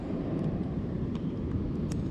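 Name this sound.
wind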